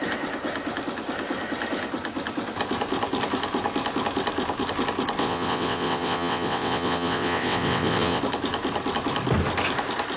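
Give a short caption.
Bowman M122 toy steam engine, driven by compressed air instead of live steam, ticking over with a fast, even beat.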